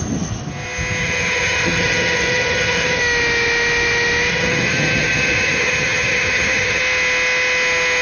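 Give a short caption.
CopterX 500 electric RC helicopter's motor and drivetrain whining steadily, heard from a camera mounted on the helicopter.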